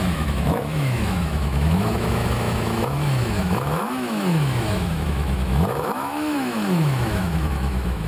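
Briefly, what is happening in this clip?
Kawasaki Ninja motorcycle inline-four engine, carbureted with open pod filters, being revved: the revs rise and fall several times with quick throttle blips.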